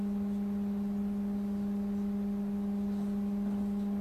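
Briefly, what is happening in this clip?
Steady electrical hum from a trolleybus standing in slow traffic: one constant low tone with a ladder of overtones, unchanging in pitch, over a faint low rumble.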